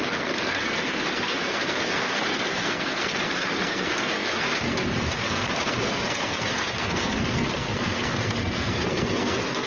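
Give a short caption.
Heavy steady rain falling on a deck and pavement during a thunderstorm.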